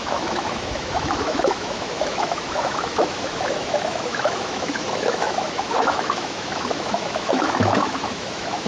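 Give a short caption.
Water lapping and splashing against an inflatable pontoon boat as it moves through the water, in irregular small splashes and gurgles.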